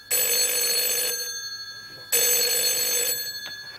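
Desk telephone bell ringing twice, about two seconds apart; each ring starts suddenly, lasts about a second and fades away.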